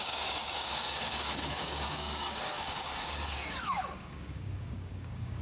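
Makita SP001G brushless cordless plunge-cut saw spinning up sharply and cutting along a guide rail through a glued-up wood panel for about four seconds, then winding down with a falling whine once the trigger is let go.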